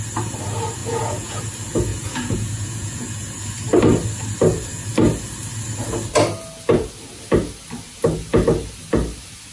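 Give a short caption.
Knocks, clicks and clatters of utensils and cookware being handled while cooking breakfast, coming in scattered clusters.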